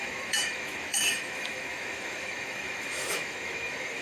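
A metal spoon clinking against a ceramic plate of soupy noodles: two sharp clinks within the first second and a half, and one lighter clink near the end.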